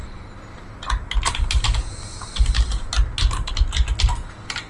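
Typing on a computer keyboard: a quick, irregular run of keystrokes.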